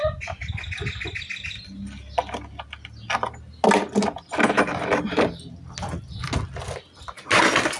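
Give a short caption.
Irregular knocks and scrapes as the mold is pried and broken out of a freshly cast cement washboard sink.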